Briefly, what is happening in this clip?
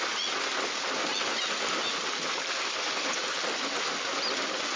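Steady hiss of light rain over a wetland, with short, high calls of distant waders now and then: marsh sandpiper and black-winged stilt.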